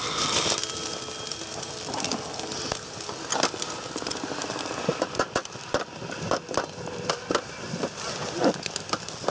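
Crackling and sharp clicks from a wood-fired grill and a knife cutting grilled beef on a plastic cutting board, with a cluster of loud knocks about four and a half to six and a half seconds in.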